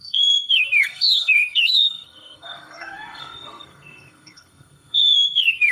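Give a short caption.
Oriental magpie-robin singing.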